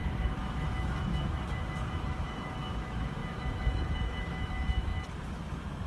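Level-crossing warning bells ringing steadily as the barriers rise, then cutting off about five seconds in, over a low rumble.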